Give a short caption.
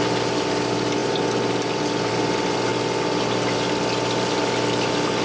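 Surface grinder running with flood coolant spraying against the wheel: a steady motor and spindle hum over the hiss and splash of coolant.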